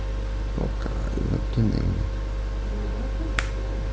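A steady electrical hum with a few quiet spoken words, then one sharp click about three and a half seconds in.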